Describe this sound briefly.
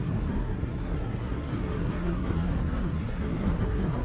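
Steady wind rush on the microphone of a Yamaha Aerox scooter riding along a road, with the scooter's engine and tyre noise running beneath it.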